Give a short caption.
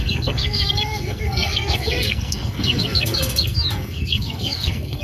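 Chickens clucking, with a steady stream of high, quick chirps.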